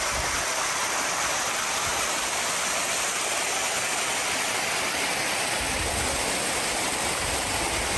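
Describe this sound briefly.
Water rushing and splashing down a shallow cascade over travertine rock, a steady hiss of flowing water.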